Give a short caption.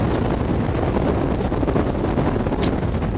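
Wind buffeting the microphone aboard a sailboat under way on choppy water.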